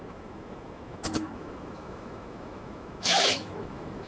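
Two quick mouse clicks about a second in, then near the end one short, loud burst of breath noise from a person, like a sneeze.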